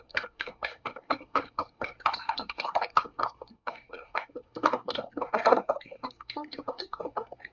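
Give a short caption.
Wooden chopsticks whisking a beaten egg in a ceramic bowl.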